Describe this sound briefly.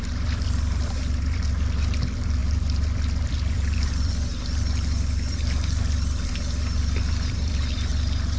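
A bass boat's bow-mounted electric trolling motor running at a steady low hum, with a few faint clicks over it.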